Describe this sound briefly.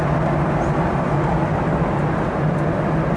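Steady cabin noise aboard a Boeing 737-800: a drone from its CFM56-7B engines and rushing air, with a constant low hum.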